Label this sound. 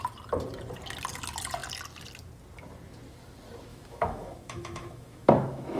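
pouring liquid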